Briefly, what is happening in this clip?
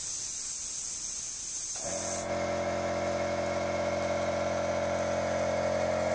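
Ryu RCP-75 electric air compressor motor running with a steady hum.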